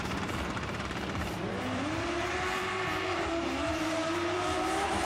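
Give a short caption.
Two turbocharged front-wheel-drive drag cars, one of them a Chevrolet Cobalt with an Ecotec four-cylinder, launching off the line and accelerating hard down the strip.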